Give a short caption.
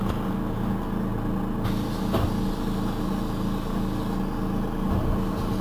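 Iveco Urbanway 12 city bus running.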